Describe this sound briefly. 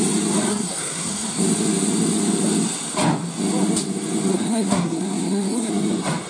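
Steam locomotive's cylinder drain cocks hissing steadily as the train moves slowly.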